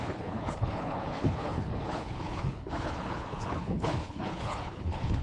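Wind buffeting the camera's microphone in continuous low rumbles, with knocks and scrapes from the camera being handled.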